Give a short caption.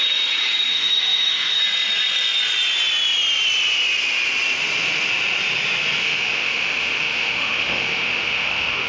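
Boeing E-3 Sentry AWACS flying low overhead on landing approach, its four TF33 turbofan engines whining loudly.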